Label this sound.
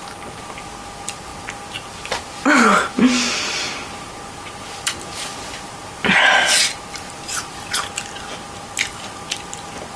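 laughter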